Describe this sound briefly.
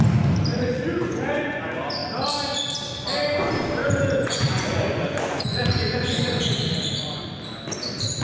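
Live basketball game sound in a large gym: a ball bouncing on the hardwood court and players calling out, echoing in the hall.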